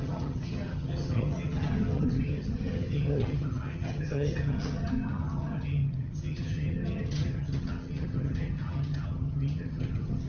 In der Seilbahn nach der Lauchernalp
In der Seilbahn, so modern dass nichts mehr tönt, wir sind begleitet und fahren hoch auf die Alp. die Gespräche sind nicht über das Sehen und die fernen und doch so nahen Berge im Wallis, alles 3000er
8 July 2011, ~18:00